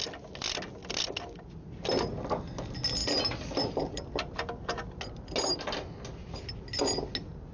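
Ratchet chain binder on a trailer tie-down being cranked loose, its pawl clicking with each stroke of the handle, while the slackened steel chain clinks and rattles with bright metallic ringing around the middle.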